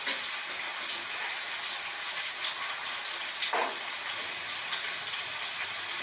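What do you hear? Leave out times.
Sliced onions sizzling steadily in hot oil while they fry toward light brown, with a slotted spatula stirring and scraping against the pot.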